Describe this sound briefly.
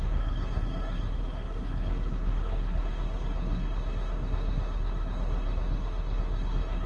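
Cabin noise inside a Eurocopter EcoStar (EC130) helicopter in steady flight.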